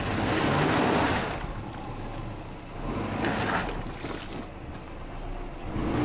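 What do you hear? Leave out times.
Subaru Forester's flat-four engine revving in repeated surges as the car works through a soft sand rut, its tyres digging and spinning. The car is bogging down with a front wheel sunk in the rut.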